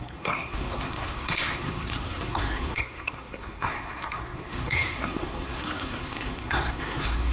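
Metal chopsticks clinking against a stainless steel bowl several times at uneven intervals while noodles are picked up, with quiet chewing in between.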